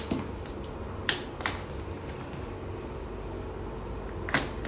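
A utility knife working at the packing tape and edge of a cardboard box: about four sharp clicks with light scraping and creaking of the cardboard in between, the loudest about a second in and again near the end. A steady low hum runs underneath.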